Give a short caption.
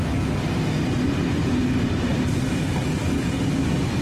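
A Ouigo train of Corail coaches rolling slowly past.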